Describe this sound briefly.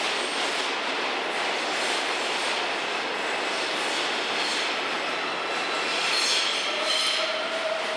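R160A subway train running into the station along the platform, a loud steady rumble of steel wheels on rail.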